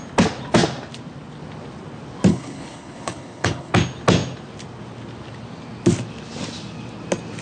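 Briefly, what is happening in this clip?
Hammer driving roofing nails through asphalt shingles by hand: sharp strikes in quick groups of two to four, with short pauses between groups.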